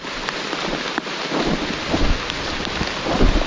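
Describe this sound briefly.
Steady hiss of rain falling on dense forest foliage, with scattered sharp ticks of drops striking close to the microphone and uneven low rumbling from wind or handling on the microphone.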